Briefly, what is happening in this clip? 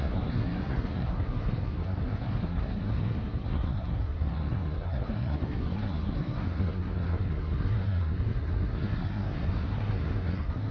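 Motor launch under way across open water: a steady low engine rumble mixed with wind buffeting the microphone and the rush of water along the hull.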